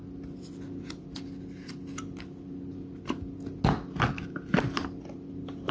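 Foil lid being peeled off a plastic Müller Riso milk rice pot: light crinkles and ticks, then a run of sharp crackles and snaps about three and a half seconds in as the lid pulls away from the rim.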